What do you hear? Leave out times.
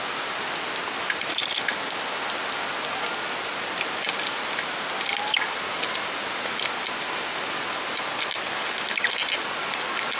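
Small scattered clicks and snips of pliers and cutters cutting and stripping a speaker's 3.5 mm audio cable, to re-fit its damaged plug.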